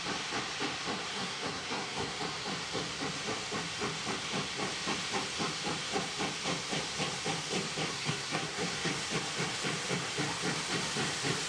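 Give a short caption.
Steam locomotive 5917, a NSW 59 class 2-8-2, approaching.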